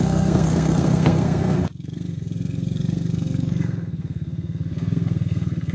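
A 125cc ATV's engine running. About one and a half seconds in, the sound drops abruptly to a steady idle with even, rapid pulses.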